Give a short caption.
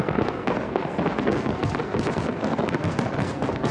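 Aerial fireworks going off in a dense, continuous barrage.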